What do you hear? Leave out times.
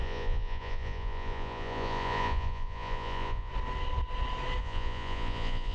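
GBRf Class 59 diesel locomotive 59003 approaching and passing under power, its EMD two-stroke V16 giving a steady engine note with a whine.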